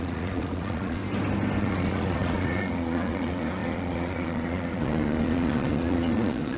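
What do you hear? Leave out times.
Steady hum of reef aquarium pumps with running, splashing water.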